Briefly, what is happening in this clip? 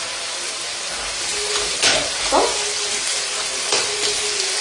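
Octopus and artichoke pieces frying in oil in a wok: a steady sizzle.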